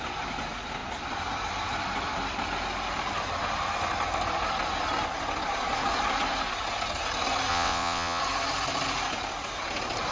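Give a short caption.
Sinotruk HOWO concrete mixer trucks driving past one after another, their diesel engines running. The sound grows steadily louder as the trucks come up and pass close by.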